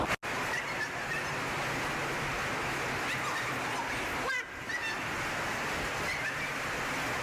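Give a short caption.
A tiny mountain creek rushing steadily, a dense hiss of running water.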